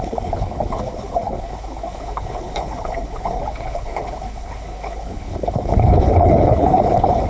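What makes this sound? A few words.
underwater noise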